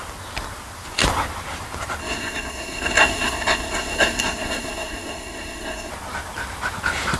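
Two black Labradors panting while they dig in soil, a run of short quick breaths from about three seconds in. One sharp knock stands out about a second in.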